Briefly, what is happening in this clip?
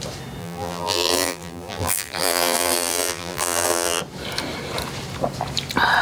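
Loud, close-miked slurping of spicy ramyeon broth from a large spoon.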